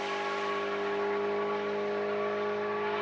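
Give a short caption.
A car passing at speed: its engine note drops sharply in pitch as it goes by.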